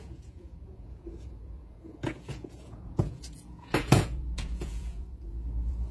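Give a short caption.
Wooden pattern-drafting rulers being picked up and set down on kraft paper on a table, giving a few sharp knocks spread through.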